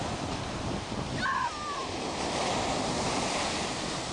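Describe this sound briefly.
Ocean surf washing in, with wind buffeting the microphone.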